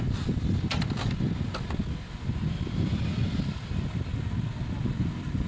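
Steady low rumbling background noise, with a few light clicks about half a second in as the opened CRT television's chassis is handled.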